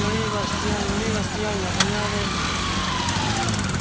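A vehicle engine idling steadily, with people talking in the background and a single sharp click about halfway through.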